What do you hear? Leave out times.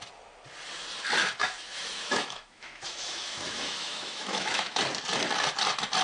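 A wooden float scraping and rubbing across a sandy cement mortar bed in repeated uneven strokes: the shower floor's mortar bed being screeded and floated flat.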